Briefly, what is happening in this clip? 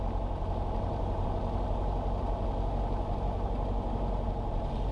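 Cessna 172's piston engine and propeller droning steadily at low power, heard from inside the cabin, as the plane comes in to land.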